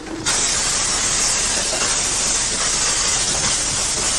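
Narrow-gauge steam locomotive letting off steam: a steady hiss that starts abruptly about half a second in and holds evenly throughout.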